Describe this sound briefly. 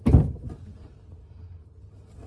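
Knocks and clicks of hands and a small tool working at the brass test point on a gas pipe inside a kitchen cupboard.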